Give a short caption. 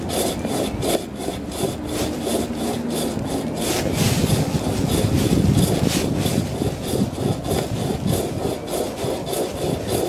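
A 36-inch pocket chainsaw, a hand-pulled cutting chain with fabric handles, being drawn back and forth through a tree limb. The chain rasps through the wood in quick, even strokes.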